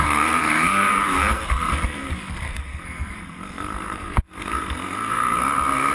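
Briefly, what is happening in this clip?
Motocross bike engine revving up and down as the throttle opens and closes, pitch rising and falling over and over.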